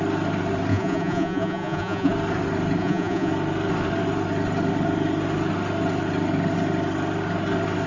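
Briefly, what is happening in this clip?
Dodol stirring machine running, its electric motor and drive humming steadily as the paddle churns the thick dodol.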